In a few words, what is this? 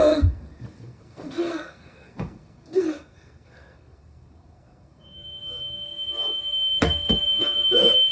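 gasp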